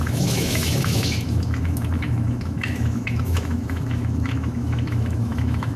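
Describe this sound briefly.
Scattered clinks and taps of cutlery and dishes over a steady low hum.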